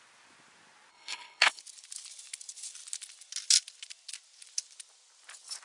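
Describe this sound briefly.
Lumber being handled on metal sawhorses.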